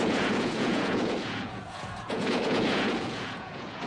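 Film battle soundtrack of massed musket volleys, a dense crackle of gunfire that comes in two long waves, the second starting a little after two seconds in.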